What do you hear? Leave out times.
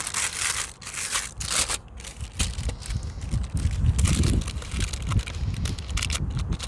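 Baking paper crinkling and rustling under hands that press and fold in the edges of cracker dough on a baking tray.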